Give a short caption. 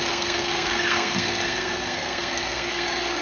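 Vacuum pump of a short path wiped film distillation unit running with a steady hum and a fainter high whine, over an even mechanical noise. There are a couple of faint knocks along the way.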